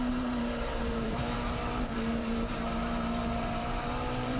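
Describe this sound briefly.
BMW M3 E30 rally car's S14 four-cylinder engine heard from inside the cabin, driven hard: the engine note climbs and falls again and again as it accelerates, shifts gear and slows for corners.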